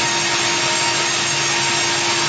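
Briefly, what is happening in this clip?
Wravor WRC 1000 horizontal band sawmill running and sawing through a timber log, a loud steady noise with a constant hum.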